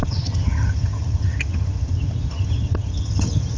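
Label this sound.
footsteps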